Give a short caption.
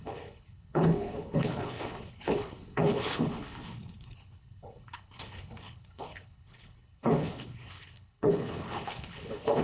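Spatula or spoon working a thick turnip and rice-flour batter.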